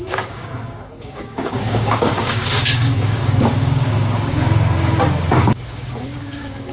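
Handfuls of freshly pulled weeds rustling as they are dropped into a stone mortar, with a few sharp knocks. A louder low hum sets in about one and a half seconds in and cuts off suddenly about five and a half seconds in.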